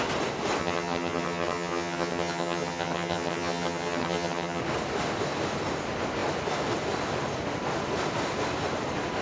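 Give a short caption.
Subway train running along a steel elevated structure: a steady, continuous rumble of wheels on rail that holds the same level throughout, with a faint steady whine above it.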